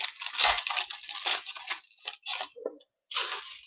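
A stack of hockey trading cards being flipped through by hand: cards sliding and scraping against each other, with sharp ticks as card edges snap, the loudest about half a second in and again about one and a half seconds in.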